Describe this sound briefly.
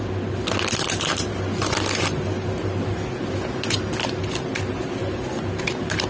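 A deck of oracle cards being shuffled by hand.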